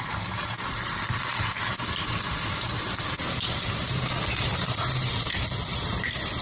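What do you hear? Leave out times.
Hot oil sizzling and crackling around battered chicken pakora and green chillies deep-frying in a cast-iron kadai.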